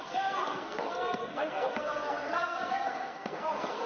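Basketball being dribbled on a sports-hall floor during a game: a few sharp bounces among players' voices and calls.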